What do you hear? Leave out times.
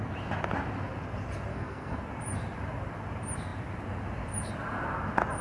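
Steady rumble of a distant approaching Metro-North commuter train.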